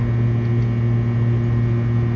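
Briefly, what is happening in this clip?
Industrial sewing machine's clutch motor running idle with a steady, unchanging hum; the machine is not stitching.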